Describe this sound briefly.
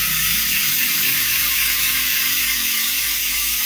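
Freehub of a carbon road bike's rear wheel buzzing steadily as the wheel coasts on a workstand, the fast clicking of the pawls slowly winding down as the wheel loses speed.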